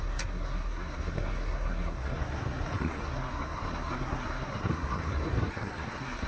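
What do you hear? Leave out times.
Case IH 7220 Magnum tractor's six-cylinder diesel engine running, heard from inside the cab.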